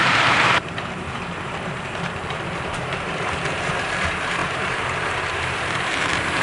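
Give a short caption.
Model train running on its track: the steady whirr of the motor and the rumble of wheels on rail.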